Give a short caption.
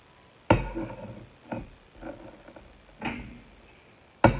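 Ceramic subway tiles being handled and pressed onto trowelled tile adhesive.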